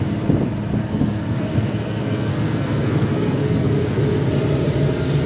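Steady drone of a Nordhavn trawler yacht's diesel engine, heard on deck with wind noise on the microphone.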